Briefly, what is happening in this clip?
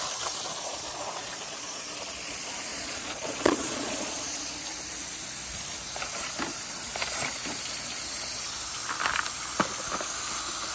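Water rushing steadily down plastic rain-gutter chutes, with wooden balls knocking against the gutters in irregular sharp clacks.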